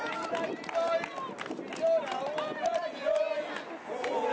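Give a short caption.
Crowd of marchers shouting and chanting together, with scattered handclaps.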